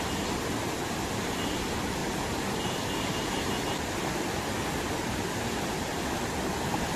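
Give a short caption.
Steady rushing of a flood-swollen, muddy river pouring over rock rapids.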